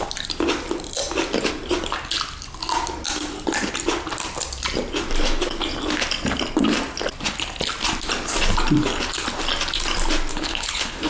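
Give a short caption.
Close-miked ASMR eating sounds of fresh grapes: juicy bites and chewing, a dense run of small wet clicks and crunches from two people eating.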